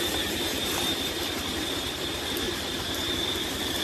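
Steady outdoor background: a low, even drone under a constant high-pitched whine, with wind rumbling on the microphone.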